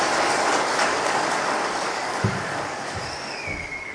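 A steady rushing noise that slowly fades, with a single low knock a little past halfway and a short whistling chirp near the end.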